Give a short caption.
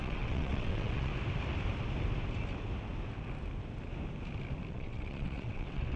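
Air rushing over the onboard camera of a model glider in flight: steady wind noise on the microphone, with a constant high hiss above it.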